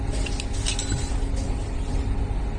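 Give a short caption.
A few light, sharp metallic clicks and taps from a hex key and an aluminium disassembly block being handled, over a steady low hum.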